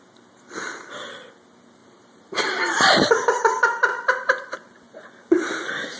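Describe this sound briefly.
A person laughing helplessly: wheezy breaths.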